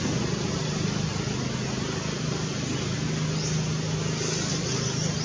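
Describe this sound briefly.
Steady low engine-like drone over a constant background hiss.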